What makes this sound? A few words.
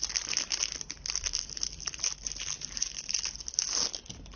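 candy wrapper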